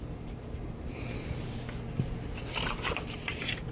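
Magic: The Gathering cards and a paper sticky note being handled: faint rustling, with a short cluster of light clicks and rustles about three seconds in, over a low steady hum.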